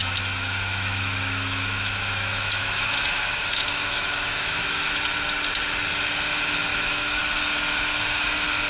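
Fishing boat's engine running steadily with the boat under way, a droning note whose low end eases and shifts slightly about two and a half seconds in. A few light clicks sound over it.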